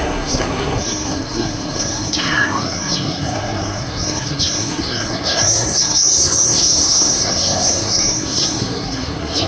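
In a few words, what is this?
birds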